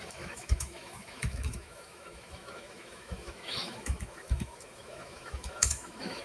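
Computer keyboard being typed on: scattered key clicks in a few short, irregular bursts, fairly quiet.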